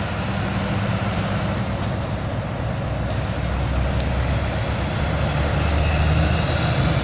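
Siemens ER20 diesel-electric locomotive running as it pulls a passenger train slowly into the station, its low engine drone growing louder as it comes closer. A high hiss joins near the end.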